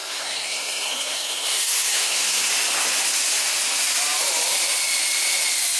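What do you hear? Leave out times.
Compressed-air paint spray gun hissing in long bursts as paint is sprayed onto a masked bus body panel.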